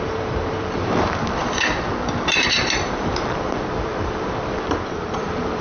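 A few light clinks and taps of a metal tea strainer and teaspoon against a china teacup and saucer, the clearest a short ringing clink about two and a half seconds in.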